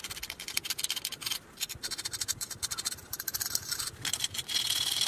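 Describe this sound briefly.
Hand file rasping along the edge of a thin sheet-steel piece clamped in a bench vise, in a long run of quick back-and-forth strokes.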